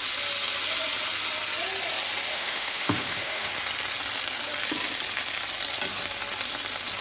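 Chopped pumpkin, kale and other vegetables sizzling in a hot oiled frying pan as hot water from a kettle is poured in, with a few sharp clicks about three, five and six seconds in.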